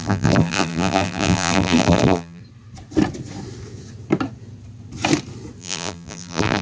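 Handling noises: a burst of rustling with sharp clicks and knocks for about three seconds, then a few scattered clicks and taps as objects are moved about.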